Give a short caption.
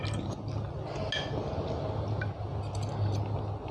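Eating noodles from a bowl: slurping and chewing, with metal fork and spoon clinking against the bowl a few times.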